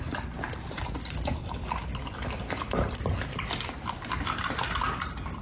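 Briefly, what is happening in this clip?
Corgi eating chopped vegetables and meat from a plastic slow-feeder bowl: faint wet chewing and licking with many small, irregular clicks.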